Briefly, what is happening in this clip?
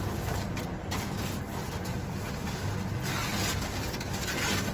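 Aluminium foil crinkling and rustling in irregular crackles as hands press and crimp it around the rim of a clay cooking pot to seal it, over a steady background hiss.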